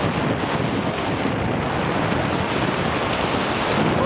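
Wind rushing over the microphones of a Garmin Virb 360 action camera on a moving mountain bike: a steady rush, with one faint click about three seconds in.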